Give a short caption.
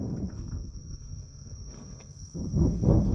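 Insects trilling on one steady high note throughout, over irregular footsteps and rustling clicks, with a few louder low rumbles.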